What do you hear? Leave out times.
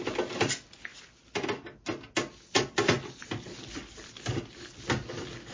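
A Phillips screwdriver backing out the power-supply mounting screws on a desktop PC's steel case, making irregular clicks, ticks and scrapes of the bit, screws and metal, with handling noise between them.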